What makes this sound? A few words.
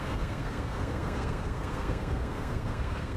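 jet engine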